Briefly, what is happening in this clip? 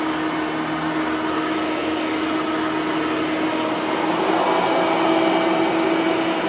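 Bissell 3510 bagged upright vacuum cleaner with a 9-amp motor running steadily on the low carpet-height setting, its brush roller bearings freshly greased so there is no scraping.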